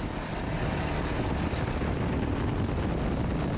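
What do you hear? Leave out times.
Ford Crown Victoria stock cars racing on a dirt oval, their V8 engines rising and falling in pitch as the pack accelerates and lifts.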